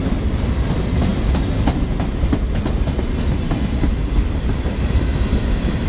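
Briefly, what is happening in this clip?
CSX freight train's cars rolling past steadily: boxcars, covered hoppers and tank cars with their wheels running on the rails. Wind buffets the microphone with a heavy low rumble.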